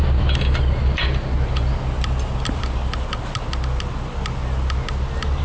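A run of light, sharp clicks, several a second and densest in the middle, over a steady low hum.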